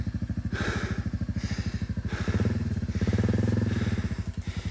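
Small single-cylinder motorcycle engine idling with an even, rapid putter. The engine note swells and grows louder for about a second and a half from about two and a half seconds in, then settles back to idle.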